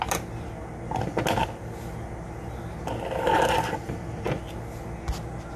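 White plastic screw-on lid being set on and screwed onto a glass mason jar: several clicks and taps, with the loudest knock about one and a half seconds in, and a scraping turn of the lid on the threads about three seconds in.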